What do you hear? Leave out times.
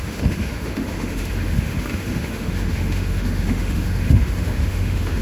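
Water pouring from pipe outlets into a galvanized metal trough, a steady rush and splash.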